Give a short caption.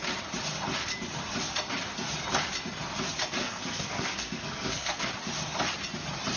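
Automatic corn-kernel weighing and packing machine running: a dense, continuous clatter of many small clicks and knocks as the multihead weigher's hoppers cycle and kernels pour through, over a steady low machine hum.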